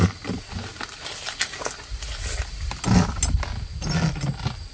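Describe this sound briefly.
Irregular rustling and low thumps of a person working and moving through grass and coffee bushes, coming in short bursts several times.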